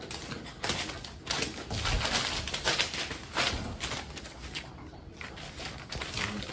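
Bullmastiff puppies scampering in play on a hard floor: a busy, irregular patter of paws and claws clicking and scuffing, thickest in the middle and thinning out near the end.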